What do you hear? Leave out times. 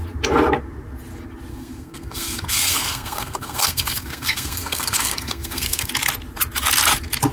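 Plastic packaging bags crinkling and being torn open by hand, in repeated bouts with short pauses between them.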